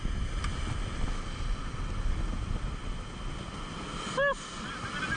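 Wind buffeting the microphone over surf breaking against the rocks below, a steady low noise. A brief voice sound comes about four seconds in.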